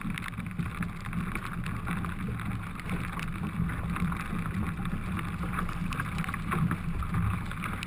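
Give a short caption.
Water rushing and splashing along the hull of an ocean ski as it is paddled through rough swell, with rain and wind on the microphone and scattered small taps.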